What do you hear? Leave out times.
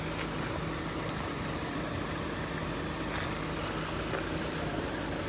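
Steady background of road vehicles idling at the closed crossing.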